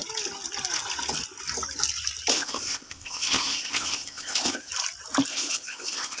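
Shallow muddy water splashing and trickling, broken by many quick little splashes as small fish flap in the thin water left in a drained pond.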